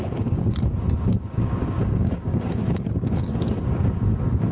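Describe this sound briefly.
Strong wind buffeting the microphone: a loud, uneven low rumble that swells and dips with the gusts, broken by short crackles.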